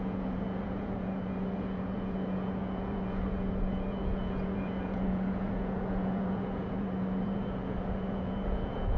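Steady drone of heavy port machinery with a constant hum, a deeper rumble building near the end.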